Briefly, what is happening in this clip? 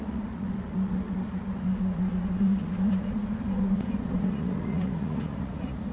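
BMW M850i's twin-turbo V8 running at low speed as the coupe turns through an intersection.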